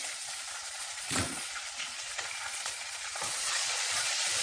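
Hot oil sizzling in a steel kadai as a spice tempering of fennel, cumin and green chilli fries with mint chutney just added, with one sharp knock about a second in. The sizzle grows louder near the end as a spoon stirs the mixture.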